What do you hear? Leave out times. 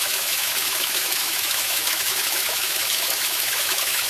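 Shallow creek water flowing and babbling over rocks in a steady rush.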